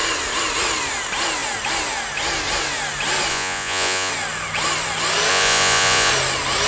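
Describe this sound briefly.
Handheld electric paddle mixer churning cement-based overlay powder into water in a bucket.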